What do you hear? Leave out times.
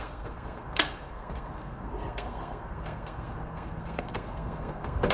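Aluminium stepladder clanking and knocking as it is handled and moved, in a dozen or so irregular knocks.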